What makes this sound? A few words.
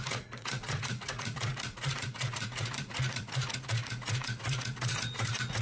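typewriter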